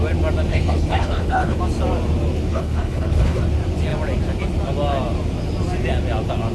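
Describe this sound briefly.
Inside a moving bus.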